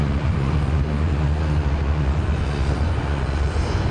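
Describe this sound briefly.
Airbus A340 airliner's jet engines running as it rolls along the runway, heard from the airfield as a steady low rumble.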